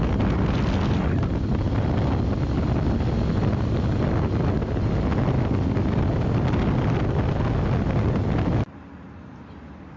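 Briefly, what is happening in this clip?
Harley-Davidson Low Rider S V-twin running on the road, mixed with heavy wind rush on the microphone.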